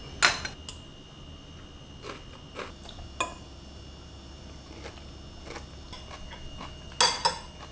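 Metal forks and spoons clinking and scraping against ceramic plates and a serving dish while food is served, in scattered separate clinks; the loudest come about half a second in and again near the end.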